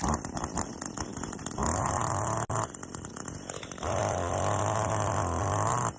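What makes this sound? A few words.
tiller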